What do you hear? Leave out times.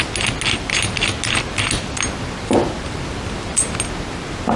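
Small steel parts clicking and tapping against a power steering valve body as a hone guide is fitted into its bore.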